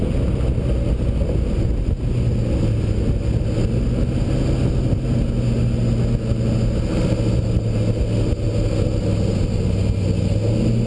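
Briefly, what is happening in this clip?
Chevrolet Silverado's 5.3-litre V8, with long-tube headers and dual exhaust, at wide-open throttle on a drag run, its pitch climbing through two upshifts.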